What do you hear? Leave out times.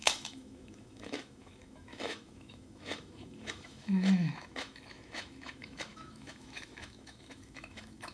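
Close-up eating sounds.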